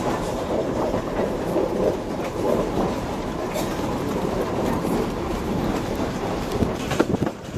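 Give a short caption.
Wooden coaches of a narrow-gauge steam train rolling, with clickety-clack and knocking of wheels over the rail joints.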